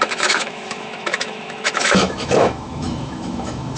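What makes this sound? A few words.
drill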